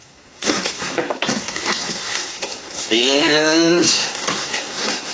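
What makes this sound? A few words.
packing tape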